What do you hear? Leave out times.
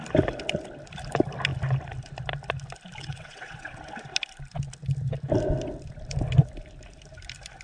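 Shallow sea heard underwater.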